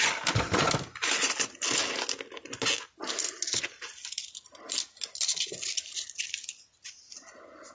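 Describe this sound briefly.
Scraping, rustling and clicking of thin metal parts handled by hand: the loose core plates and metal clamp of a fence energizer's transformer being fitted back together.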